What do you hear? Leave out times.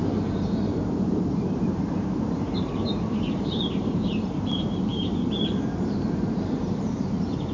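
Small birds singing and chirping in short, scattered phrases over a steady low background rumble.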